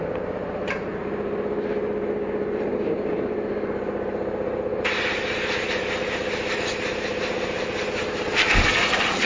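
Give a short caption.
A machine runs with a steady engine-like hum, and a few knocks and rubbing sounds come from the metal catalytic converter casing as it is turned and handled.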